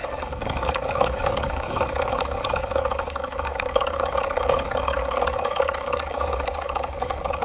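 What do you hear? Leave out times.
Mountain bike riding fast down a dirt singletrack, heard through a handlebar-mounted GoPro: a steady rush of tyre and wind noise with the bike rattling.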